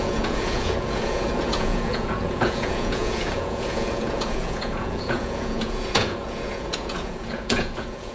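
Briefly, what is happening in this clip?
Platen letterpress running while sheets are hand-fed.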